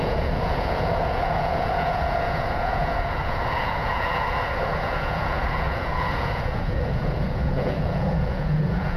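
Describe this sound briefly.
Steady running noise of a commuter train, heard from inside the carriage: wheels rumbling on the rails as it travels between stations.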